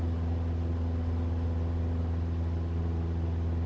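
Cessna 172SP's four-cylinder Lycoming engine and propeller droning steadily in flight, heard inside the cabin. The pitch holds level throughout, with no change in power.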